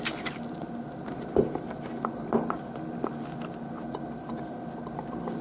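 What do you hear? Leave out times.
Small sharp clicks and taps of a watchmaker's hand tools and watch-case parts being handled.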